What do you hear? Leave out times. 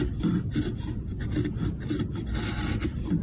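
Steel hand chisel paring the corner of a hardwood face frame, shaving off thin curls to form a round over. It makes repeated scraping cuts of uneven length.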